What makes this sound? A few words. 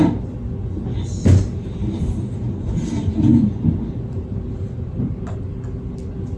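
knock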